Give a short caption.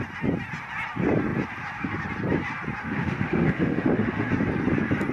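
A large flock of greylag geese honking together in a dense, unbroken chorus of many overlapping calls.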